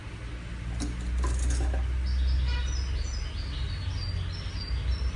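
European goldfinch singing: a quick twittering run of short high notes starts about halfway in and ends with a falling slur. Under it runs a steady low rumble, with a few clicks a second or two in.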